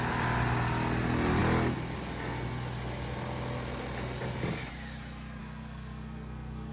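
An engine running with its revs dropping in two steps, about one and a half seconds in and again about four and a half seconds in, then settling to a quieter, steady low run.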